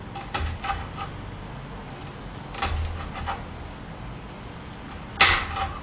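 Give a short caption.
Kitchen knife chopping green hot chili peppers on a cutting board: a few scattered knocks of the blade against the board.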